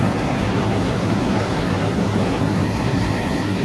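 Allis-Chalmers tractor engine running steadily as the tractor drives along, with an even low drone.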